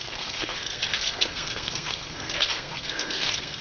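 Footsteps and dogs' paws on a wet, muddy track strewn with dead leaves: irregular soft steps.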